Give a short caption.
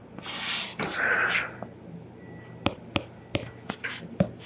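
Stylus tip tapping and making short strokes on a tablet screen while a dashed line is drawn: a string of sharp, irregular clicks, with a few longer soft hisses between them.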